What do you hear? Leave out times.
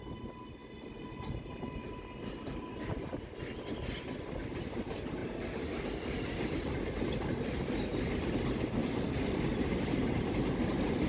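R188 subway trains on an elevated line.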